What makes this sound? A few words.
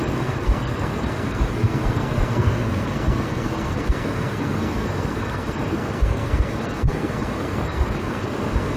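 room tone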